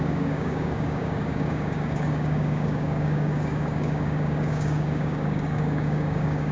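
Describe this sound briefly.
Modernized diesel multiple unit standing at the platform with its engine idling.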